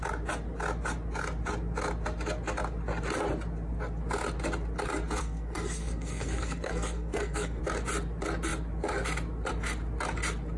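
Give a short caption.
Scissors cutting a circle out of a sheet of paper: a steady run of short, crisp snips in quick succession.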